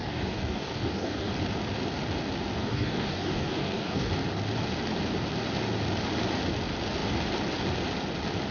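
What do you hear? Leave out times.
Heavy rain falling on a car's roof and windshield, heard from inside the cabin, as a steady hiss over the car's engine running.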